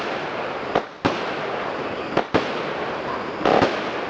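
Aerial fireworks bursting overhead: about half a dozen sharp bangs, some in quick pairs, over a continuous noisy hiss.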